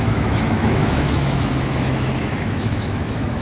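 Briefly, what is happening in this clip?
City street traffic.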